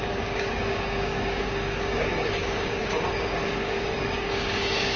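Steady mechanical hum of a butcher shop's machinery, holding one constant mid-pitched tone, with a few faint taps of a knife working pork on a cutting board.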